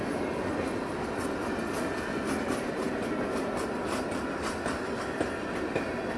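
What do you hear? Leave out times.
Empty Bessemer & Lake Erie hopper cars rolling past: a steady rumble and rattle of steel wheels on the rails.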